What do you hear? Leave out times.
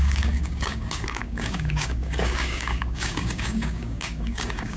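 Waxed-paper wrapper of a 1984 Donruss baseball card pack being peeled open by hand: irregular crinkling and crackling of the stiff wax paper, with small tearing as the sealed flaps come apart.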